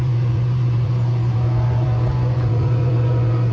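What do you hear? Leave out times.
A steady low hum over a faint even hiss: the room's background noise.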